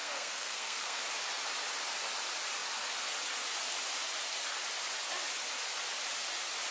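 Steady, even hiss of a low-flow waterfall: shallow water running across a rock ledge and falling over the drop-off.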